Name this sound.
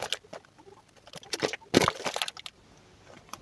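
vacuum sealer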